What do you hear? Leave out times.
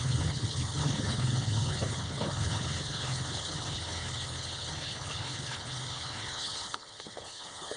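Shallots, ginger, garlic, green chillies and curry leaves sizzling in hot coconut oil in a metal frying pan.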